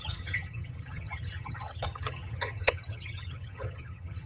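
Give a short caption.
Shallow stream water trickling and splashing close by, with scattered small clicks and a steady low rumble underneath.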